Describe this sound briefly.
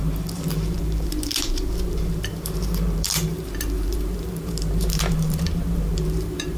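Boiled prawn shells being peeled by fingers.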